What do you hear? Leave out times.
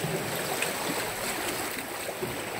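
Black Sea surf washing onto the shore.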